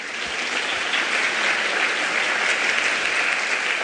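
Audience in a large auditorium applauding steadily, the applause that closes a talk.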